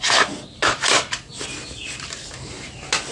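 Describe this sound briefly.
Sharp plastic clicks and clacks at irregular intervals as a plastic toy rifle is handled: its magazine pushed in and parts on the receiver snapped back and forth.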